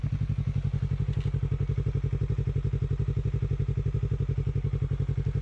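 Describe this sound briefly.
Yamaha YZF-R3 parallel-twin with an Akrapovic GP slip-on exhaust growing louder as it closes in.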